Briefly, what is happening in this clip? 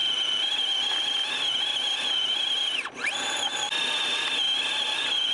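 Electric motor and gears of a radio-controlled truck whining at a high, wavering pitch.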